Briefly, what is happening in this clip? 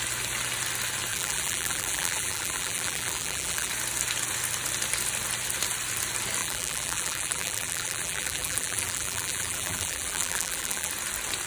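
Chicken leg quarters sizzling steadily in a hot frying pan.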